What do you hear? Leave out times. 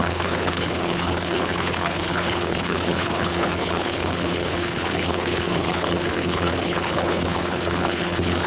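Cessna 172's piston engine and propeller running steadily in flight, heard from inside the cabin: a constant hum of several pitches under a loud rush of wind.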